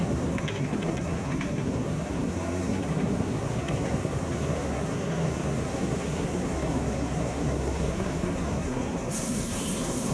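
Volzhanin CityRhythm-12 city bus heard from inside the cabin: steady low engine and running rumble. About nine and a half seconds in there is a burst of hiss lasting just over a second.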